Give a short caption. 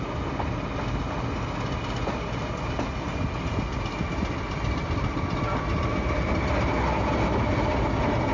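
Diesel-hauled heritage passenger train on the move, heard through an open carriage window: the steady rumble of the coach running on the rails, with a steady whine from the train that drifts slowly lower.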